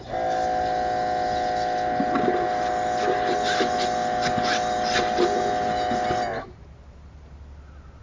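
Pressure washer running with a steady hum for about six seconds while its spray spatters into a pot, then cutting off suddenly.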